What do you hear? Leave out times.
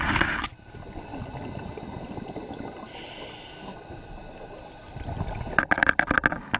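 Scuba diver breathing through a full face mask regulator underwater.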